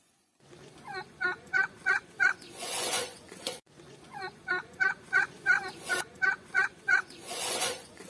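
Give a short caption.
Domestic turkey calling.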